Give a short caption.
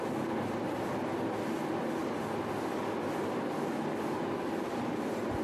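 Felt duster rubbing across a chalkboard, a steady scrubbing swish.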